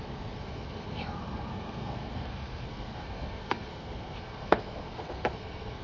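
Three sharp clicks and taps as a closed Kershaw Leek folding knife is set down on a hard surface, the middle one the loudest, a little past halfway through, over a steady low background rumble.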